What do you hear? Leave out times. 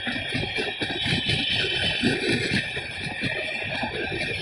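Passenger coaches of an express train rolling past, their wheels clattering over the rail joints in an irregular run of knocks and rumbles.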